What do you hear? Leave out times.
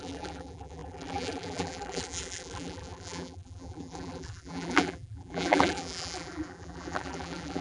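Electric motor and gear whine of a 1/10-scale Axial SCX10 III Jeep Gladiator RC crawler, rising and falling in pitch with the throttle as it crawls over snowy rocks.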